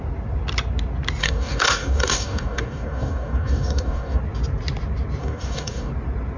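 A cassette is set into a Sony EX910 Walkman and its lid is shut, making a run of small plastic clicks with two sharp snaps about half a second apart, then light handling clicks.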